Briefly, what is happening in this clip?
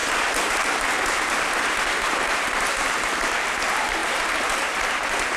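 Audience applauding.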